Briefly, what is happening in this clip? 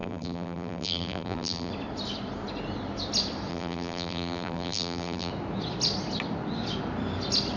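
Eurasian tree sparrows chirping.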